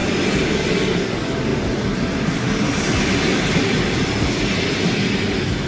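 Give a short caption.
Passenger train coaches rolling past close by at speed.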